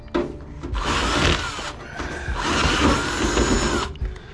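Cordless drill-driver running in two bursts of about a second each, driving the screws of a water cooler's sheet-metal panel. The motor's whine rises as each burst starts.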